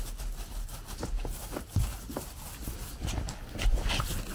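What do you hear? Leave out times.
Paint roller spreading thick liquid waterproofing membrane (Laticrete Hydro Ban XP) over a mortar shower floor: an irregular soft rubbing with small ticks as the roller is pushed back and forth.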